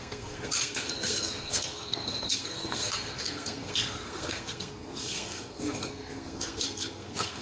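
Metal spoon clinking and scraping against a glass bowl of rice in a run of short, irregular clicks, with a high ringing note lingering for about two seconds near the start.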